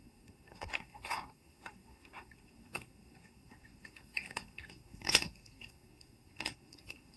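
Near-quiet room with faint, scattered rustles and soft clicks from a hand scratching a cat's head and fur; the sharpest click comes about five and a half seconds in.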